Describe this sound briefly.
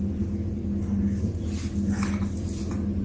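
Glass dish being handled and turned on a counter.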